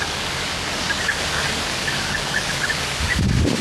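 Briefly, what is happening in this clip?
European bee-eaters calling.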